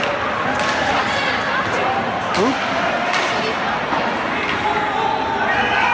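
Ice hockey play in an indoor rink: several sharp knocks of sticks and puck on the ice and boards, over the murmur of spectators' voices.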